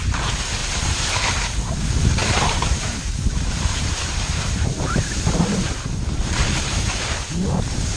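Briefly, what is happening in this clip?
Skis hissing and scraping over snow on a steep descent, mixed with wind rushing over the microphone.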